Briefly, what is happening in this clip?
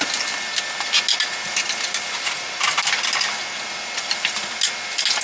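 Hands working inside an opened fluorescent ceiling fixture, moving its wiring and sheet-metal parts: irregular sharp clicks and metal rattles, with a few louder clacks.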